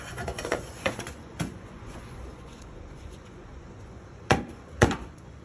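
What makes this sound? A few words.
hammer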